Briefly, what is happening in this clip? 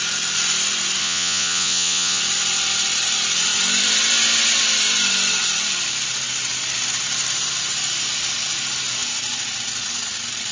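Gasparin CO2 model airplane engine running on a tether car chassis over a steady hiss. Its speed swings up and down several times as the throttle is adjusted.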